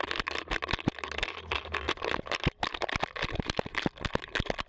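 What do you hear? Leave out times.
Rapid, irregular clattering and rustling from a GoPro strapped to a running dog: the camera knocking in its mount and rubbing against fur, with leaves and brush scraping past as she crashes through undergrowth.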